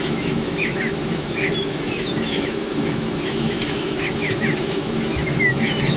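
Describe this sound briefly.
Greater prairie chickens at a lek: a continuous low chorus of booming from displaying males, the courtship call given to attract females, with frequent short, high cackling calls from jousting males over it.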